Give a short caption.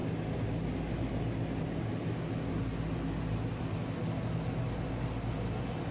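Steady low drone of running machinery: a constant rumble with a few held low tones, unchanging throughout.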